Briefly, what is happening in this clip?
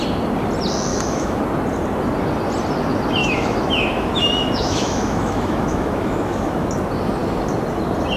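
American robin singing.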